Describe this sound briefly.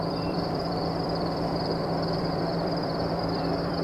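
Insects trilling in a steady chorus, a high, fast-pulsing trill that never lets up, over a steady low hum.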